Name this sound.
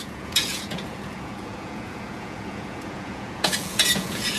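wok spatula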